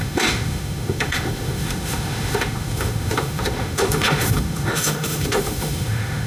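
Irregular plastic clicks and taps from a small child's hand working the open lid and CD compartment of a portable CD player, the sharpest click about half a second in and a quick cluster of them later on.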